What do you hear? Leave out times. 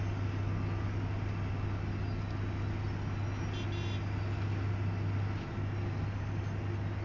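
Wirtgen cold milling machine running steadily under load, its diesel engine giving a deep hum beneath the grinding noise of the milling drum and conveyor as it mills pavement.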